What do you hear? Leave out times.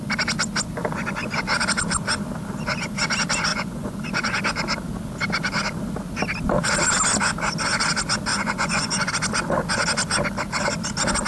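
Blue tit nestlings heard from inside the nest box: a continuous chorus of thin, high begging calls, mixed with scratching and rustling as the chicks shift about on the nest material.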